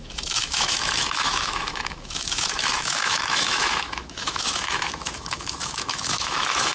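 Knife cutting through a dry bar of soap: dense crackly, crunchy scraping with many small clicks, in about three long strokes.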